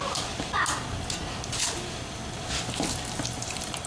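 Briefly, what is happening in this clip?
Raw whole chicken being rubbed with a tomato-paste spice mix by a rubber-gloved hand in a stainless steel bowl: faint, irregular wet squelches and short squeaks.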